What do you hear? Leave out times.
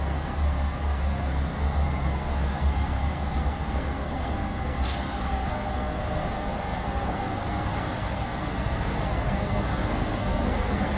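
SNCF X 73500 diesel railcar running on the track beside the platform.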